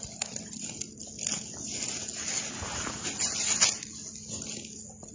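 Dry pine needles and dead leaves crunching and rustling underfoot in uneven steps, louder about three and a half seconds in.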